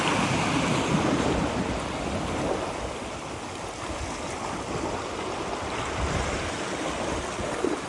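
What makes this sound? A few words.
ocean waves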